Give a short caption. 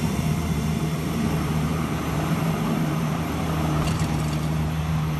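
Twin Garrett TPE331 turboprops of a Turbo Commander heard from the cockpit during landing.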